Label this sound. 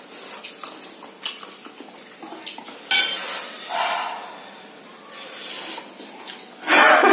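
cutlery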